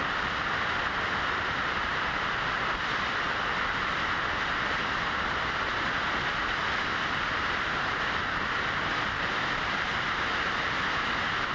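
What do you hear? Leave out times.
Steady road and wind noise from a vehicle driving at highway speed, an even rushing hiss that does not change.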